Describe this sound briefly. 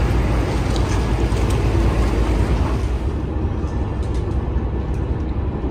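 Low engine rumble of a vehicle, slowly fading, with people talking in the background and a few sharp clicks.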